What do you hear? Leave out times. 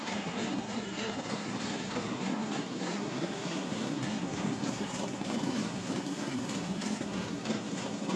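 LNER Class K4 2-6-0 three-cylinder steam locomotive pulling away with a train, its exhaust beats growing louder and coming faster as it approaches and passes close by.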